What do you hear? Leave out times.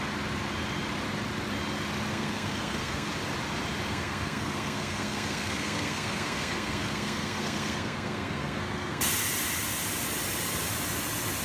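Steady, loud running noise of an industrial conveyor oven and its powered roller conveyor.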